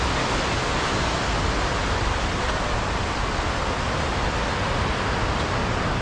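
Surf from waves breaking on a beach, heard as a steady wash of noise, with low wind rumble on the microphone.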